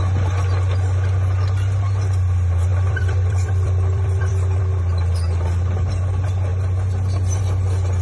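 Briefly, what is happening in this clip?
Diesel engine of heavy earthmoving machinery running steadily, a loud, even low hum with no change in speed.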